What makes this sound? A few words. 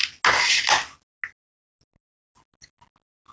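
candy packet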